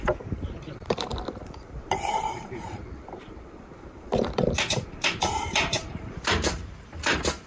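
Kitchen knife chopping garlic on a wooden cutting board and scraping it off the blade into a wooden bowl: scattered taps and a brief scrape, then a run of sharp knocks and clinks in the second half.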